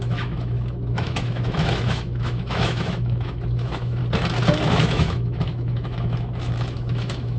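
Plastic packaging being handled and crinkled in irregular rustles, over a steady low hum.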